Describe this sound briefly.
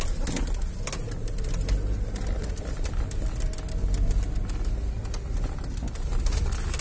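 Loud, low rumble of wind and road noise that swells and eases unevenly.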